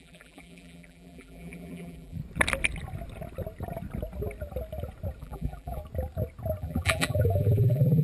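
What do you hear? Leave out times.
Muffled underwater sound picked up by a camera in the water.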